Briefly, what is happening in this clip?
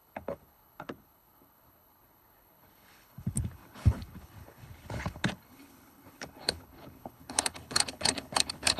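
Ratcheting screwdriver clicking as the glovebox screws are undone, with taps and rattles of the tool against plastic dashboard trim.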